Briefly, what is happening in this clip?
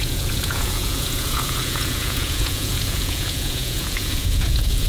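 Cornmeal-battered rattlesnake deep-frying in hot oil in a cast-iron skillet: a steady sizzle with scattered small pops from the oil, under occasional low rumbles.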